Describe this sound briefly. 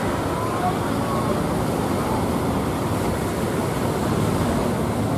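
Steady churning of breaking surf mixed with the running engines of wooden fishing boats crossing the waves, heard together as one even rushing noise.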